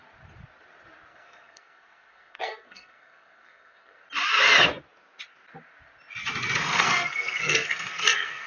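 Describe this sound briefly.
Cordless drill driving screws through a metal drawer slide into a melamine-faced blockboard cabinet panel.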